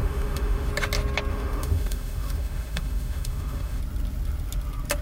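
A metal spoon clicking and scraping on the plates of an electric waffle maker as thick cottage-cheese batter is spooned on: a few light clicks about a second in and again near the end. A faint steady hum runs underneath and stops about two seconds in.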